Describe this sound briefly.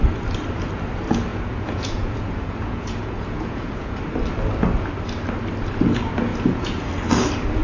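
Close-up eating sounds: chewing and lip smacks, with many small wet clicks, and fingers squishing rice and curry together on the plates.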